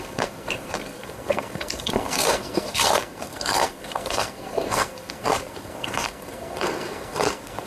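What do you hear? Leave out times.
Close-miked mouth sounds of a person biting and chewing crispy fried food: a steady run of crunchy, wet chewing clicks.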